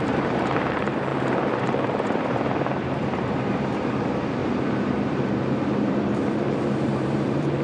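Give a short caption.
Steady, continuous mechanical drone with several low humming tones that shift in pitch now and then, from a large vehicle.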